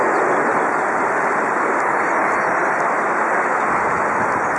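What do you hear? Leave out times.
Distant jet airliner engines running, a steady even rush of noise with no rise or fall.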